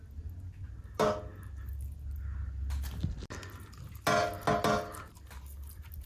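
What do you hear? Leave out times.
Plastic squeeze bottle of liquid dye squirting and sputtering as air spits through the nozzle.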